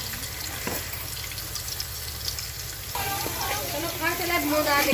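Sliced onions frying in oil in a large aluminium pot, a steady low sizzle. A little past halfway a person's voice comes in behind it, and near the end the metal ladle clinks sharply against the pot.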